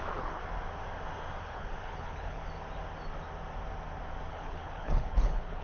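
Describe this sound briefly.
Car engine and road noise heard from inside the cabin while driving: a steady low drone.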